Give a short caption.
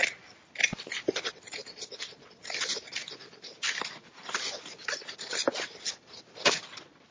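Scissors snipping through towel and denim cloth.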